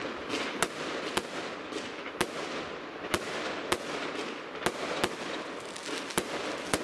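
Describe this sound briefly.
Fireworks display.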